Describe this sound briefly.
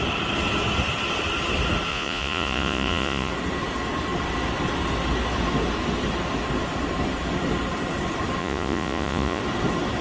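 Long Island Rail Road M9 electric train pulling out of an underground platform.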